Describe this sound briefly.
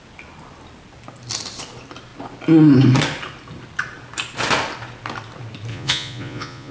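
Close-miked eating sounds.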